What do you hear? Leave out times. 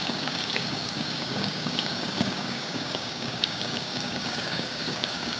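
Lángos dough frying in hot oil in a frying pan: a steady sizzle with scattered small crackles and pops.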